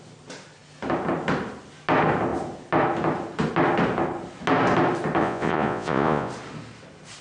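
Hand scraping and sanding strokes along a bentwood chair frame: about a dozen irregular rasping strokes, each starting sharply and fading, starting about a second in, thickest in the middle and dying away near the end.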